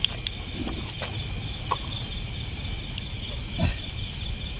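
Crickets chirping, a steady high trill, with a few faint clicks.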